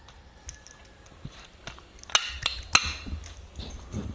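Light clicks and taps of a stainless steel plate of masala-coated fish being handled and lifted, the two sharpest a little past the middle, about half a second apart.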